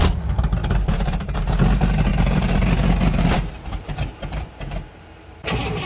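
Open-exhaust V8 engine in a pickup bed, with a Demon carburetor, running loudly with a deep rumble. About three and a half seconds in it falls away, and the loud running comes back suddenly near the end.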